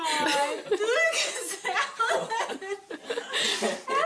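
Excited, emotional laughter and wordless exclamations from a man and a woman, the voices rising and falling in pitch.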